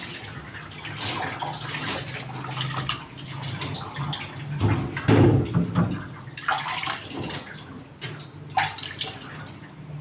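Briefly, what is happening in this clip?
Water splashing and pouring unevenly over a dog as it is wetted down for a bath.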